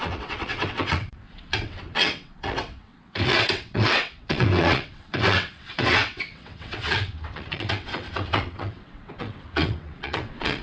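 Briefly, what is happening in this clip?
Hand file scraping along the edge of an aluminium angle bar in runs of quick strokes with short pauses.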